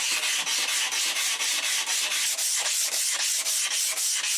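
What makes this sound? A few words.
hand sanding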